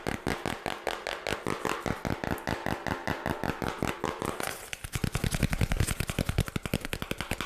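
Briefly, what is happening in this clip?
Close-miked corrugated cardboard worked with fingernails.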